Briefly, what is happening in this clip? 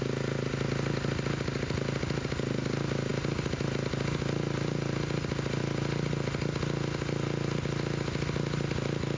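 A 2012 Honda CRF250R's single-cylinder four-stroke engine idles steadily after being kickstarted.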